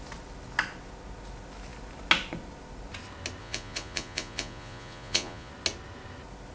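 Short sharp clicks from the touch buttons of an Elmasonic Select ultrasonic cleaner's control panel being pressed: two single presses, then a quick run of about eight taps as the timer is stepped up, then two more.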